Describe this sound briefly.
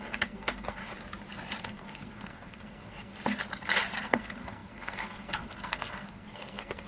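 Stiff PET-bottle plastic filament rustling against itself and the drum as coils are worked loose and pulled off the winding spool by hand.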